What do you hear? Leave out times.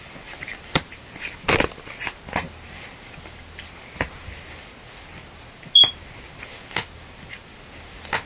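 Trading cards and foil booster-pack wrappers being handled.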